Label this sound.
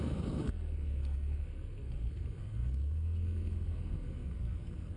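car engine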